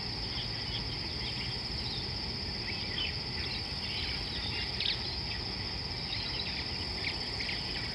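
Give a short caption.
Steady high-pitched insect chorus.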